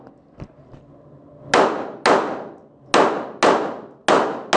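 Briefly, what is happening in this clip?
Pistol shots from an STI Edge 9×19 mm competition pistol, fired in quick strings of about two to six shots with short pauses between strings. Each shot rings with echo in an indoor range.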